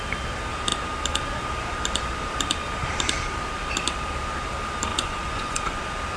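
About a dozen irregular sharp clicks from a computer's mouse and keys while a circuit diagram is being edited. A steady, thin, high tone and a low hum run underneath.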